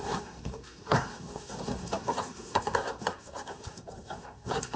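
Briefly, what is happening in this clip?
Close rustling of ribbon and ric-rac trim being handled and tied onto a bead-strung bunting cord.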